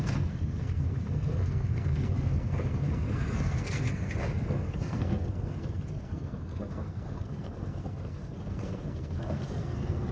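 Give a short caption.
Steady road noise heard inside a moving car's cabin: a low rumble of engine and tyres on a rough, partly unpaved road under repair, with a few short knocks from bumps.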